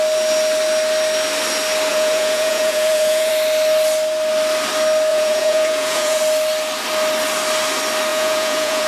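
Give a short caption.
Vacuum cleaner switched on.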